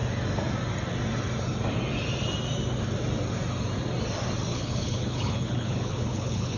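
Steady, loud mechanical droning, a continuous rushing noise with a low hum underneath.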